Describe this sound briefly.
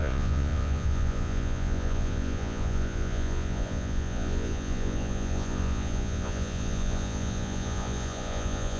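City street ambience.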